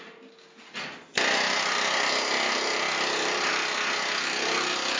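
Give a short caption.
Small pneumatic air hammer with a flat bit, run at a fairly slow setting, rapidly hammering a sheet-steel fender against a dolly to planish out dents and high spots: a steady metallic chatter.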